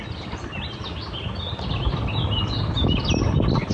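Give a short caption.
A heritage diesel multiple unit runs away along the line, its rumble fading into the distance, while songbirds chirp and sing throughout.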